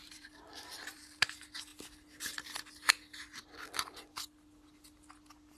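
Light clicks and scraping of a small laser-cut wooden incense house being handled and its thin wooden and metal parts fitted together by hand, with a few sharper clicks spread through.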